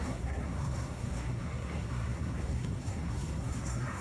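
Soft, irregular scratching of a paintbrush laying glaze on the inside of a bisque-fired clay bowl, over a steady low room hum.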